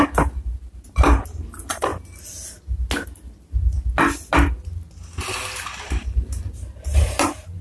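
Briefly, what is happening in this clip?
A metal spoon and fork clinking and scraping against a ceramic bowl while cutting up meatballs in broth. Sharp clinks come at irregular intervals.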